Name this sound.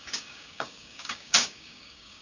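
clicks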